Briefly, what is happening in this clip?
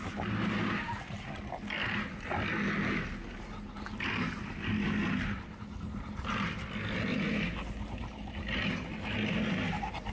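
Shar-pei puppies growling as they play over a toy.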